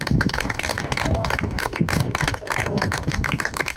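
Applause: several people clapping hands close by, a dense rapid patter of claps that starts suddenly and holds steady, with a few voices mixed in.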